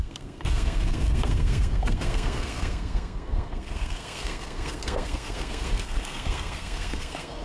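Wind buffeting an action camera's microphone while riding a fat e-bike on a snowy trail, a heavy low rumble that gets louder about half a second in. A few short knocks from the bike going over bumps are mixed in.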